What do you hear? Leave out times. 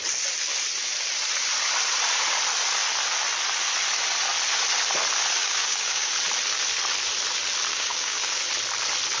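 Whole fish deep-frying in hot oil in a steel wok: dense, steady sizzling and crackling from the bubbling oil.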